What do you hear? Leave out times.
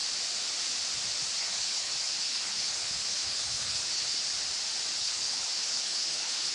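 Tall waterfall plunging onto rock: a loud, steady rush of falling water with a strong high hiss, and soft low rumbles now and then.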